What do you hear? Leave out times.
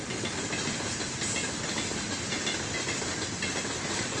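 Heavy freight train of open gondola wagons rolling past, steel wheels rumbling and clattering on the rails.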